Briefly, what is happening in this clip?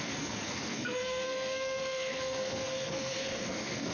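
Steam-hauled train running, heard from aboard a carriage as a steady rush of wheel and track noise.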